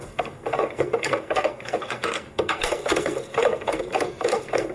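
Screwdriver turning screws out of a plastic boom box case: an irregular run of small clicks and scrapes.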